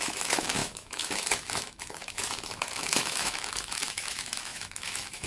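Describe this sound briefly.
Clear plastic packaging crinkling and crackling as hands open and handle it, a sleeve packed with small zip-lock bags of diamond-painting drills.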